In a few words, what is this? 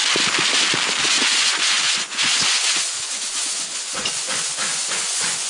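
fuse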